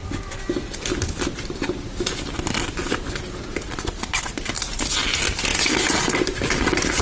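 Cardboard and paper packaging of a LOL Surprise! So Mini toy crinkling and rustling as it is unfolded by hand, with small crackles that get busier in the second half.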